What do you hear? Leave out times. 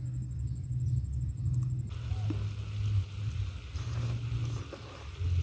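Outdoor ambience with a steady high-pitched insect whine and evenly pulsed chirps over a low rumble.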